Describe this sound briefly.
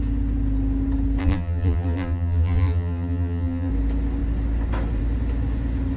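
London double-decker bus running along the road, heard from on board: a steady low engine and road rumble with a constant hum, and a few sharp rattles or knocks from the bus body.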